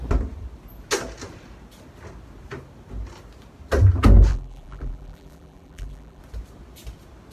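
Scattered clicks and knocks of things being handled around a room, with one louder thump about four seconds in and a few lighter ticks after it.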